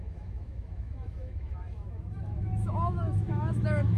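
A steady low rumble runs under people talking. A close voice starts speaking about two and a half seconds in and grows louder toward the end.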